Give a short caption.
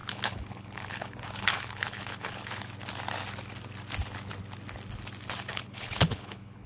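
Close-up eating sounds: a clear plastic cake tray crinkling as an iced pastry slice is bitten and chewed, with wet mouth noises.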